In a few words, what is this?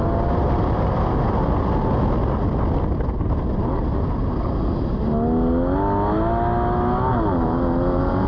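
car engine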